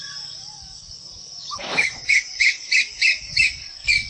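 A bird calling sharply and repeatedly, about three calls a second, starting about halfway through, over a steady high-pitched background drone.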